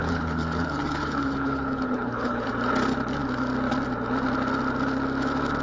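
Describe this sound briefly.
Gas Gas Wild HP 450's engine running while riding, its pitch dropping and climbing again several times as the throttle is eased and reopened.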